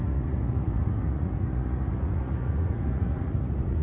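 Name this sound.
car engine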